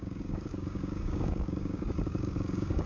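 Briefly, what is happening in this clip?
Dirt bike engine running under way as the bike is ridden along a dirt trail. The sound is steady, with two brief sudden drops in level.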